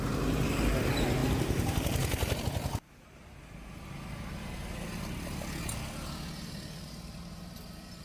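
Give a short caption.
Motor vehicle engine running close by, growing louder.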